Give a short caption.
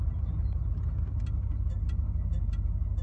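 1972 Dodge Charger's engine rumbling steadily while cruising at low speed, heard from inside the cabin.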